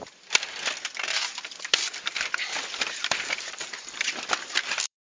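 Rapid knocks, scrapes and clatter as officers push through a wooden garden gate, picked up close on a body-worn camera. The sound cuts off suddenly near the end.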